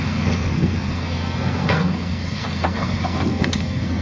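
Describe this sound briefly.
Volvo 210 tracked excavator's diesel engine running steadily as it works a brush pile.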